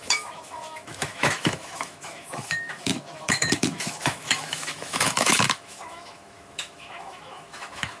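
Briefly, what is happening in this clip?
A metal fork and utensils clinking and tapping against bowls.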